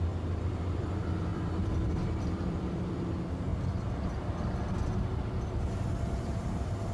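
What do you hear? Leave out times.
Mercedes-Benz 1620 truck's diesel engine droning steadily while the truck cruises on the highway, heard from inside the cab with road and wind noise.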